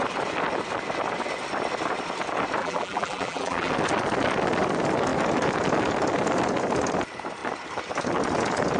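Stampe SV4B biplane's engine and propeller running, heard from the open cockpit with wind noise over the microphone. It grows louder about three and a half seconds in and drops away briefly near the three-quarter mark before picking up again.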